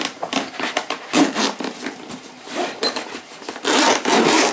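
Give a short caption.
Zipper of a hard-shell camera-accessory carrying case being pulled open around its edge in several rasping strokes, with the hands rubbing on the case's fabric shell.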